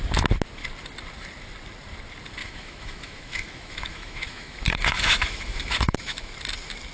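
A moving, carried camera picks up a steady low rush of wind and handling noise. Brief loud scuffs and rushes break through about half a second in, again around five seconds, and once more at about six seconds.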